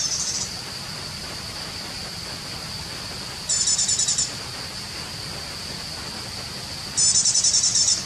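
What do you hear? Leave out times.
Forest insects calling: a steady high-pitched drone.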